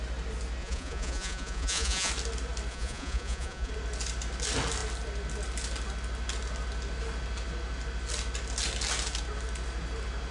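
Foil trading-card pack wrappers crinkling and tearing open in the hands, with sharp crackles about two, five and nine seconds in, over a steady low hum.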